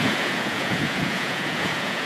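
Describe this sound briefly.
Seawater rushing and churning past a sailing yacht's stern in rough, breaking seas. Wind buffets the microphone throughout.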